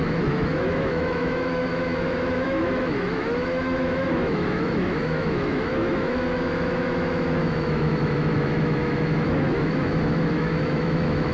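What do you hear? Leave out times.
Syma X5C-1 quadcopter's four small electric motors and propellers buzzing loud and close on the drone's own camera.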